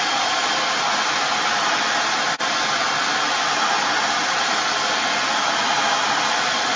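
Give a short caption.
Hairdryer on its hot setting blowing steadily, warming border tape to soften its adhesive so the tape can be peeled off without tearing the paper.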